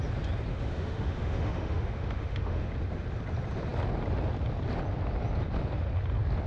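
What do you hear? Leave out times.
Loud, steady wind rumble buffeting an action camera's microphone while moving along a road, with an even rushing noise over it.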